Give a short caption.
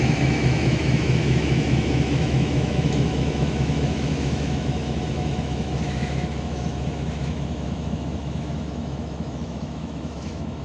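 WDG4G diesel-electric freight locomotive approaching and passing close by.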